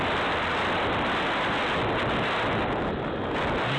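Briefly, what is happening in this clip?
Wind rushing hard over the microphone of a camera riding on a flying RC model plane, mixed with the model's motor.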